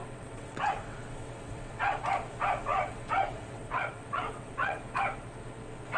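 A dog barking about a dozen times, in short sharp barks, several in quick pairs.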